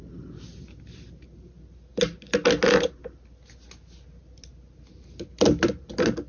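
Plastic markers and then retractable pens set down on a wooden tabletop. Two clusters of sharp clicks and clatter, the first about two seconds in and the second about five seconds in.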